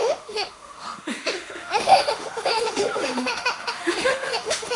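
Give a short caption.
A baby laughing hard in short repeated peals.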